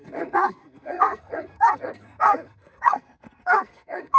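A shepherd dog barking repeatedly, about ten short barks at roughly two a second.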